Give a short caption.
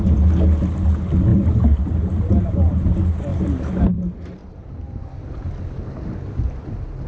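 Wind buffeting the camera's microphone in a heavy low rumble, with water rushing along the hull of a sailboat under way.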